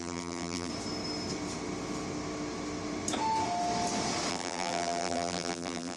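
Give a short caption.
Inside a car of an MTR Island Line M-Train in motion: steady running rumble with a motor whine, easing as the train slows into a station.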